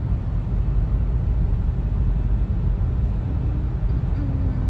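Steady low rumble of a car driving, with engine and tyre noise heard from inside the cabin.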